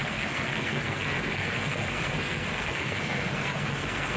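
A 354-plate HHO (oxyhydrogen) electrolysis generator running at full output, about 57 amps: a steady, rain-like fizz of gas bubbling through water over a low, steady hum.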